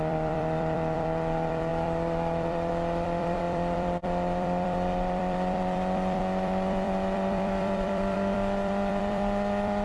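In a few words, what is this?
car engine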